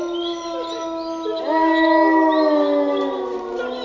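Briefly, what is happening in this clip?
Wolves howling.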